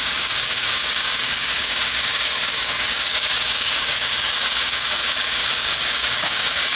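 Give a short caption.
Beef strips sizzling in butter in an electric skillet, a steady frying hiss. A few sharp clicks come from a utensil against the pan as the strips are moved about.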